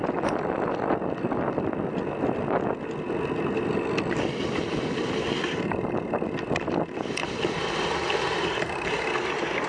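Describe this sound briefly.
Road bike being ridden, heard through a handlebar-mounted action camera.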